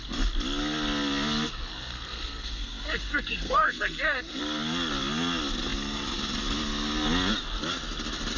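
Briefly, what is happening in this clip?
Yamaha YZ250X 250cc two-stroke single-cylinder dirt bike engine under way, its pitch climbing and dropping back again and again as the rider accelerates and shifts, with a steady wind rumble on the microphone.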